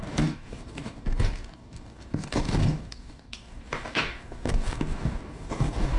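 Cardboard shipping box being opened by hand: tape tearing and the cardboard flaps and a foil insulated liner crinkling, in a run of short rustles and sharp snaps.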